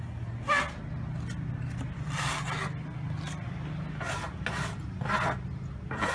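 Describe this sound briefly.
Masonry hand tools scraping and rubbing on autoclaved aerated concrete blocks and their mortar: about eight irregular scrapes.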